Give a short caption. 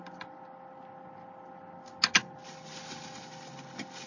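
Kitchen prep sounds: scattered knocks and clicks as Brussels sprouts are trimmed with a knife on a wooden cutting board and set into a metal roasting tray.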